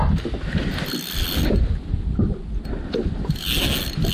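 Spinning reel being cranked against a hooked fish on light line, its gears and clicks ticking irregularly, over an uneven low rumble.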